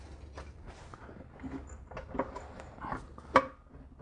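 Scattered clinks and knocks of an aluminium oil pan being worked up into place under a BMW E46 engine, with one sharper knock about three and a half seconds in.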